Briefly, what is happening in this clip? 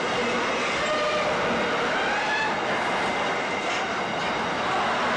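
Container wagons of a long freight train rolling past close by: a steady, loud rumble of wheels on rail, with wavering squeals from the wheels that come and go.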